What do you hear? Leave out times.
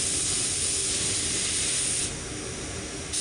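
Gravity-feed paint spray gun hissing as compressed air sprays paint.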